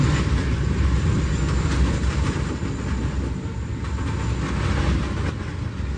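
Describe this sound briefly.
Freight train cars rolling past at speed.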